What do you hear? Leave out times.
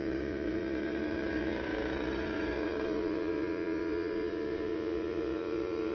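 Kawasaki Ninja RR's ported two-stroke engine with a PWK 30 carburettor and ABRT20 exhaust, running at steady held revs.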